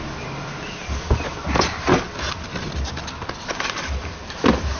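Cardboard game box being opened by hand: a few short scrapes, taps and rustles of cardboard flaps and paper inserts, the loudest about two seconds in.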